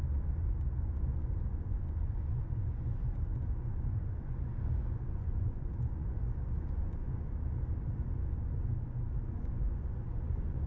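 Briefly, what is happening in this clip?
A car driving along a city road: a steady low rumble of engine and tyre noise.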